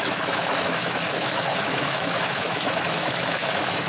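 Hot oil sizzling and bubbling hard around a whole turkey just lowered into a turkey-fryer pot, a steady crackle of many small pops as the bird's moisture boils off.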